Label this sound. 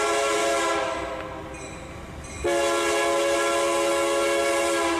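train horn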